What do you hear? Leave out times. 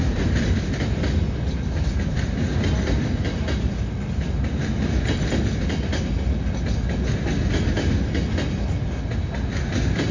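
Wagons of a freight train rolling past: a steady rumble of steel wheels on rail, with repeated clicks as the wheels cross rail joints. The train is a mix of tank cars, boxcars and empty timber flatcars.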